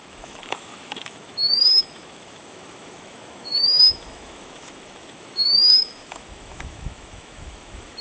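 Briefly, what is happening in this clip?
White-capped redstart calling.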